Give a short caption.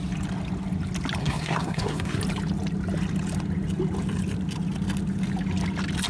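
Seawater washing and trickling among rocks in the shallows, under a low steady hum.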